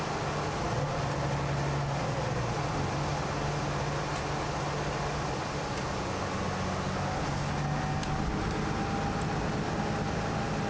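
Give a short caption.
Lower-deck interior sound of a 2008 Alexander Dennis Enviro 500 double-decker bus on the move: its diesel engine and drivetrain running over road noise.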